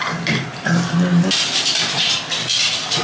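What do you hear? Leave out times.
Metal cutlery and serving utensils clinking and scraping against ceramic plates as food is served.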